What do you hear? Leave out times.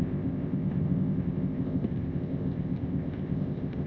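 Jet airliner on its takeoff roll and lift-off, heard from inside the cabin: the engines at takeoff thrust make a loud, steady, deep rush.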